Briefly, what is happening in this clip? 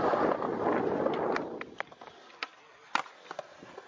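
Skateboard wheels rolling on concrete, with sharp clacks of the board striking the ground.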